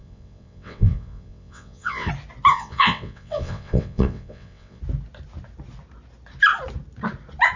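Two dogs play-fighting: a golden retriever and a puppy give short, high yips and play-barks in two flurries, about one and a half seconds in and again about six and a half seconds in, with soft thuds of paws and bodies scuffling on a rug.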